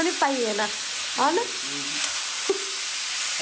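Steady sizzle of food frying in a pan, with a man's voice talking over it now and then.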